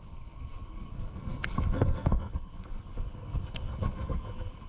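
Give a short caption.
Mountain bike rolling over wet pavement: steady tyre and road noise with frequent rattles and clicks from the bike.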